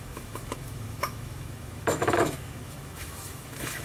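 Utensils clinking against a large aluminium basin while fish are being salted for cleaning: a few light clicks, then a louder ringing clatter about two seconds in.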